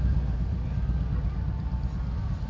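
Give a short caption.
Motorcycle engines rumbling along a busy street.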